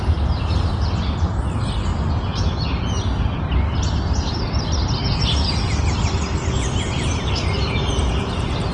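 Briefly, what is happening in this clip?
Brood X periodical cicadas chorusing: a steady hum with pulsing, higher buzzes laid over it, above a constant low rumble.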